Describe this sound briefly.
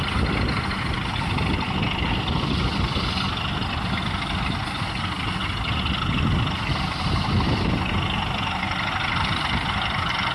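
Diesel engines of ChME3 shunting locomotives working under load as they haul and push a freight train: a steady engine sound with some rumble of wagons.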